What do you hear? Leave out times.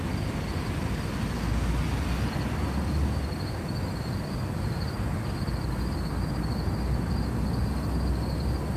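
Outdoor background during a quiet pause.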